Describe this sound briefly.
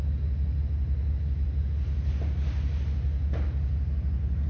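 A steady low machine rumble, unchanging throughout.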